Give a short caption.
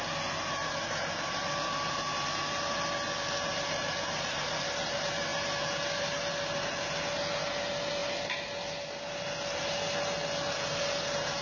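An engine-driven machine running steadily, with a constant whining tone over the engine noise.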